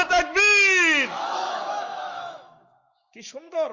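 A preacher's amplified voice gives a loud, drawn-out shout of about a second that falls in pitch at its end. A crowd's answering shout follows and fades out over about a second and a half. He starts speaking again near the end.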